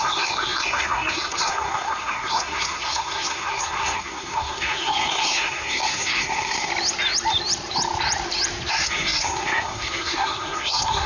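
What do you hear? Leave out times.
Wild bush ambience of many small calling animals.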